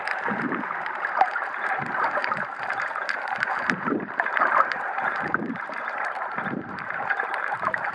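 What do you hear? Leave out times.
Muffled water noise picked up by a camera held just under the sea surface while snorkelling: steady gurgling and sloshing.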